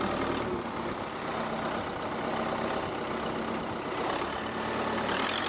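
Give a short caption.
Front-end loader engine running steadily as the machine drives, heard close up from the operator's seat.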